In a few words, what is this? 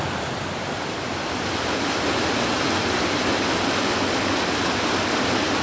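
rapids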